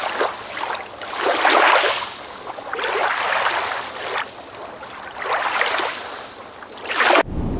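Water washing and splashing in repeated swells, one every second or two. It cuts off abruptly near the end, giving way to a low steady rumble.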